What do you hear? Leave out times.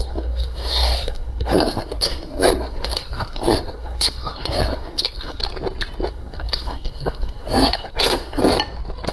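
A person slurping noodles and chewing, in short irregular bursts.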